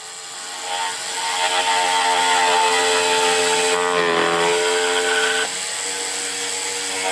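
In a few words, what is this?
jigsaw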